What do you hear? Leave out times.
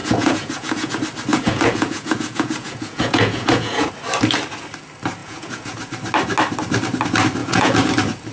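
Thin mylar sheet being wiggled back and forth between a fibreglass-and-epoxy moulding and its mould, giving irregular rubbing and scraping with many sharp crackling clicks as the part is worked free of the mould.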